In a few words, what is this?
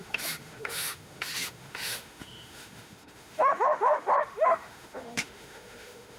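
wood carving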